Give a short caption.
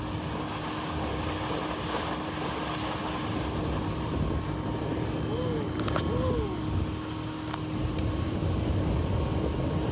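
Small motorboat under way at speed: a steady engine hum under the rush of water along the hull.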